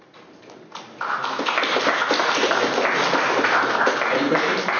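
Audience applauding: the clapping starts about half a second in, holds steady, and dies away near the end.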